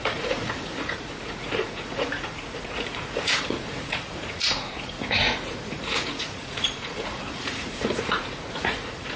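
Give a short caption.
Eating sounds from people eating fufu and chicken pepper soup by hand: wet mouth smacks and sucking on a chicken bone, with short clicks scattered through.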